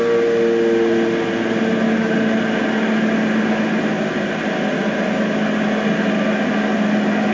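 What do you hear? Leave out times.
Steady mechanical drone with hiss and a low hum, as heard on board a boat under way.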